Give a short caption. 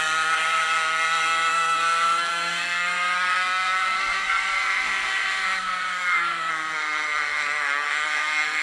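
100cc two-stroke racing kart engine at race pace, heard from on board the kart.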